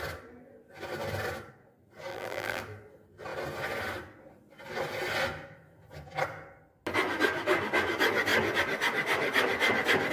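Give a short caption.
Hand file rasping the bare willow handle of a cricket bat.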